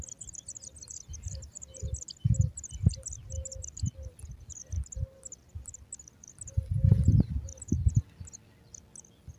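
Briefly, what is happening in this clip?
Pipit nestlings begging.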